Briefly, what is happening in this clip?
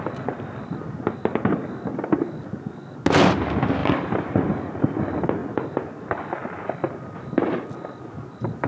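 Fireworks display: aerial shells bursting in a string of booms.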